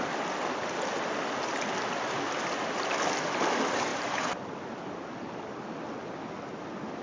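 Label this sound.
river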